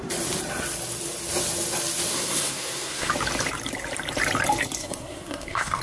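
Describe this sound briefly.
Pot of soup boiling on an electric stove, bubbling and splashing with an irregular watery crackle.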